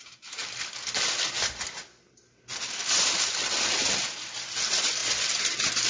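Aluminium foil crinkling and rustling as it is pulled off a baking pan, in two stretches with a short break about two seconds in.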